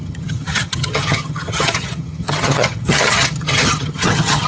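Plastic bubble wrap crinkling and rustling in irregular bursts as it is handled and pulled out of a cardboard box, with a light knock about four seconds in.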